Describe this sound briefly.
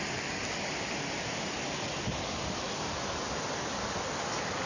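Steady rush of a small waterfall, water spilling over rock ledges into a shallow pool.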